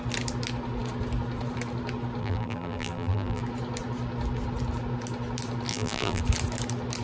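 Fingernails picking and scratching at a small sealed package, its card and wrapping giving a run of small irregular clicks and crinkles, with a louder cluster near the end, over a steady low hum.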